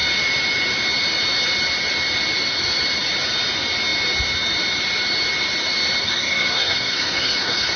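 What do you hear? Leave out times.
Jet airliner engines running with a steady high-pitched whine over a rushing roar.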